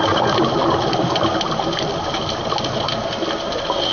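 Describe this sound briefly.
Water heard underwater.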